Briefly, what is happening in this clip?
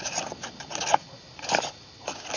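The tool-less chain tensioner knob on an Oregon 40V battery chainsaw being turned by hand.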